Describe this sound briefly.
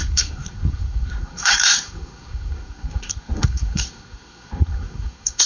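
Boiled lobster shell being cracked with fingers and teeth: scattered sharp snaps and crunches.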